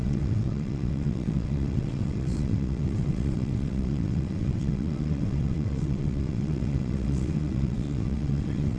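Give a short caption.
Steady low rumble of jet engine and airflow noise heard inside the passenger cabin of a Boeing 737 MAX on its approach to land, with a few faint ticks now and then.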